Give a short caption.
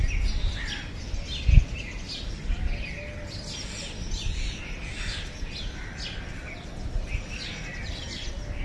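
Many small birds chirping and twittering together in a dense, continuous chorus of short high calls.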